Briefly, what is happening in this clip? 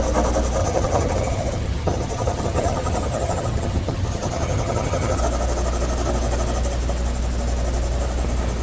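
4B graphite pencil shading on 50 lb paper: a faint, steady scratching of repeated strokes, in runs broken by short pauses.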